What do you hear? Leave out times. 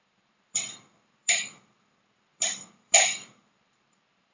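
Six sharp knocks or clatters from kitchen work at the counter, irregularly spaced, each dying away quickly.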